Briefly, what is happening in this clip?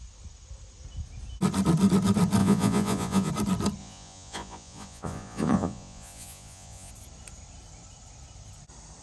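Hand tools at work on a rifle's wooden stock and fittings: small clicks and taps of a screwdriver and metal parts.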